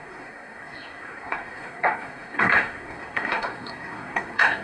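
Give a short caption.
Steel gear and shaft clinking and knocking against a steel gearbox housing as the gear is fitted inside it: a string of sharp metallic clinks.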